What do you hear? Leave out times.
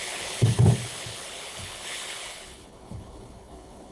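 White wine deglazing a hot cast-iron pan of caramelised onions.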